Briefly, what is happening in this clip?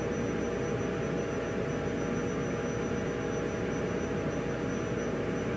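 Steady background hiss with a faint steady tone, no distinct event.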